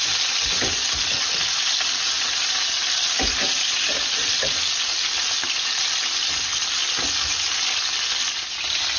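Flour-coated bone-in chicken pieces shallow-frying in hot oil in a stainless steel pan: a steady, bright sizzle. A few short clinks and knocks of metal tongs against the pan come through as the pieces are flipped.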